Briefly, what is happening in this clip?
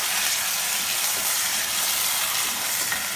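Boneless chicken pieces and ginger-garlic paste sizzling steadily in hot oil in an aluminium pot, as the meat's released water fries off.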